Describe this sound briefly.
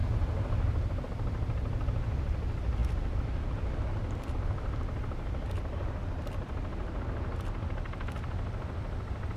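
Police motorcycles and cars of a slow procession passing, a low engine rumble that slowly fades.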